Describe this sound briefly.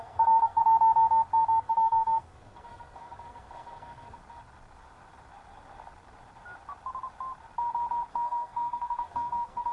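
Morse code (CW) signals on the 20 m amateur band from an HF QRP SDR transceiver's speaker: keyed beeping tones over a steady hiss of static.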